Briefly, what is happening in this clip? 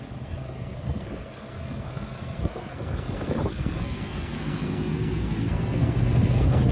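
A motor vehicle drives past.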